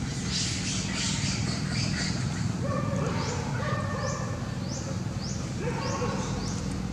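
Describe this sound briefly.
Forest ambience: a bird calling over and over in short, high, rising chirps, over a steady low hum.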